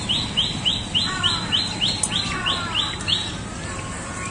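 A bird calling: a run of about eleven short, high, upward-sweeping notes, about three a second, that stops after about three and a half seconds, with a lower call from another bird twice in between.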